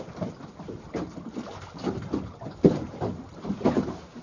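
Water slapping and knocking against the hull of a small boat on choppy water, in uneven short slaps with a sharper knock about two and a half seconds in.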